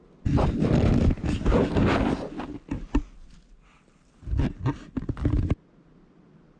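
Handling noise: scraping and rustling right at the camera's microphone, in two stretches. The first lasts about three seconds; the second, shorter one cuts off suddenly.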